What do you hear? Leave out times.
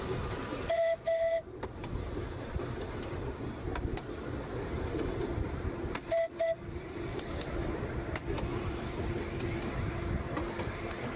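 Electric tramcar on narrow-gauge track, its traction motors whining and slowly rising in pitch as it picks up speed over the rumble of the wheels.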